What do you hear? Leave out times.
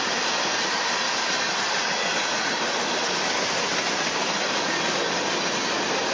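BNSF coal train's open-top coal cars rolling steadily past, the continuous loud noise of steel wheels running on the rails.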